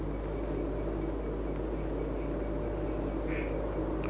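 Steady low electrical hum with hiss: the background noise of the sermon recording in a pause between phrases. There is a faint short sound about three and a half seconds in.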